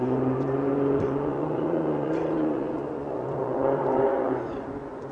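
A passing engine's low, steady hum, swelling twice and fading out about four seconds in.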